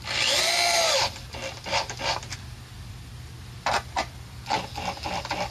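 Power drill driving a screw into a wooden slat: the motor whirs once for about a second, its pitch rising then falling as it winds down. Light clicks and knocks follow.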